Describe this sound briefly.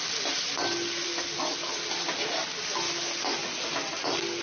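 Sliced onions, capsicum and green chillies sizzling in oil in an aluminium kadhai while a metal slotted spoon stirs them, knocking and scraping against the pan several times with a short ring.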